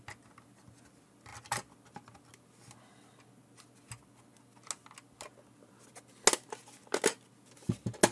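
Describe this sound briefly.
Plastic case of a Fluke 289 multimeter being pressed together and turned over in the hands: scattered light clicks and taps.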